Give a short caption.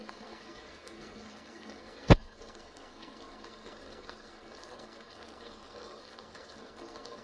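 Soft, steady simmering hiss from a pot of spiced rice still cooking in its oily liquid, slowly growing quieter.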